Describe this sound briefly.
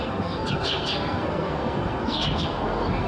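House sparrows chirping.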